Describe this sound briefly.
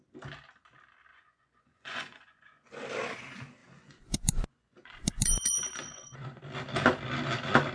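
Toy sewing machine's plastic mechanism running.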